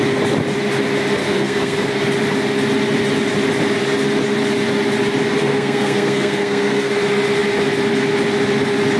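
Speedboat engine running steadily at speed, one constant engine tone over the rush of the wake and spray.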